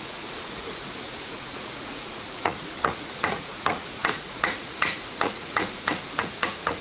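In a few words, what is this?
bamboo knocking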